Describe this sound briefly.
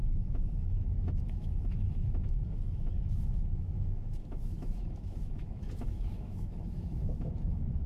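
Car cabin noise while driving slowly over a gravel road.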